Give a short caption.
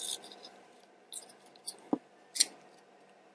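A tiny Allen key working the small sight screw on an airsoft pistol slide.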